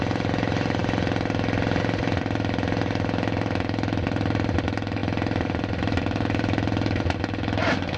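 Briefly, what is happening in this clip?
Caterpillar D8H's small gasoline pony (starting) motor running fast on a cold start, with a rapid clattering, knocking beat.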